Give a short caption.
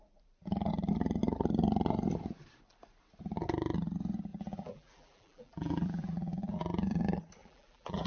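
A tiger roaring over and over, in calls of varying length separated by short pauses.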